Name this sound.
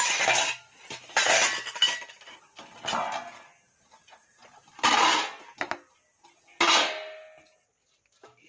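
cookware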